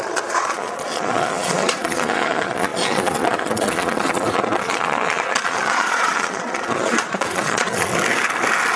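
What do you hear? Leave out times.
Skateboard wheels rolling on concrete and brick, with sharp pops and landings of the board and scraping grinds on a ledge.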